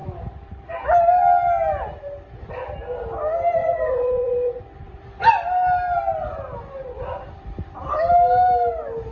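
Small dog howling: a string of drawn-out howls, each one to two seconds long and arching up and then down in pitch, with short pauses between them.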